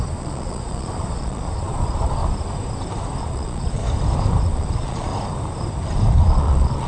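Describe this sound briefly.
Insects chirping steadily in the grass.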